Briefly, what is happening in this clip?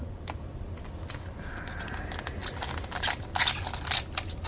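The plastic foil wrapper of a Panini Chronicles trading-card pack being torn open and crinkled by hand.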